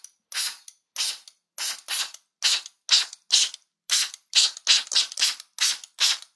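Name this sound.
spray bottle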